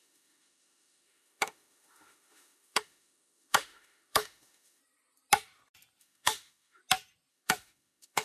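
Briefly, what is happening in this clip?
Knife chopping on a wooden cutting board: a couple of strokes, a short pause.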